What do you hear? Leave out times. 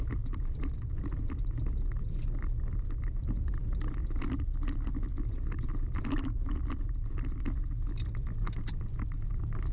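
Chevy Colorado ZR2 pickup driving over a rough gravel dirt track: a loud, steady low rumble with frequent small knocks and rattles from the bumps and stones.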